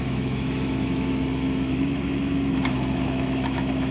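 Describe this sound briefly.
Bobcat 324 mini excavator's diesel engine running steadily while the boom and bucket are worked.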